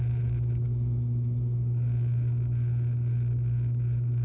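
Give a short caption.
ATR 72-600 turboprop's Pratt & Whitney PW127M engine and six-blade propeller at takeoff power, heard from inside the cabin beside the propeller: a loud, steady low drone under a rushing noise.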